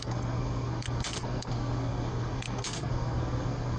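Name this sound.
computer mouse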